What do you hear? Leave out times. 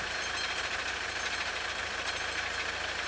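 Road vehicles idling in the queue at a level crossing while the crossing's classic warning bell rings on steadily.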